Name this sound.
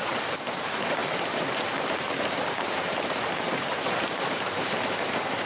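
hiss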